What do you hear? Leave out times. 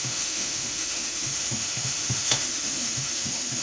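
Small mushrooms frying in a little oil in a nonstick frying pan, with a steady high sizzle. A few sharp clicks and taps break through it now and then as the mushrooms are stirred.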